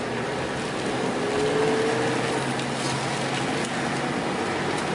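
Car driving along a road, heard from inside the cabin: steady tyre and road noise with a low engine hum underneath.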